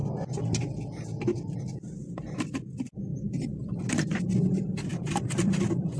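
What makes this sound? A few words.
cucumber slicer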